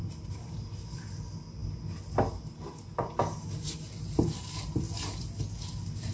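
Gloved hands working ground-meat mixture into burger patties: soft squishing and patting, with a few sharp taps about two to five seconds in, over a steady low hum.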